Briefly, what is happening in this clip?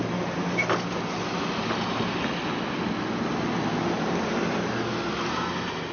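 Heavy diesel engine running steadily under a broad rolling rumble.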